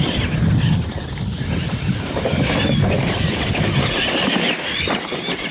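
Radio-controlled monster trucks running down a dirt track. A high motor and gear whine rises and falls several times over a low rumble.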